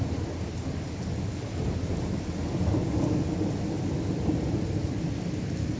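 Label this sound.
thunderstorm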